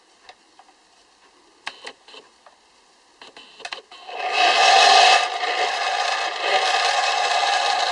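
A few light clicks and taps from handling the tin toy ship, then about halfway through its friction motor starts up with a loud whir, the spinning flywheel and gears running on steadily.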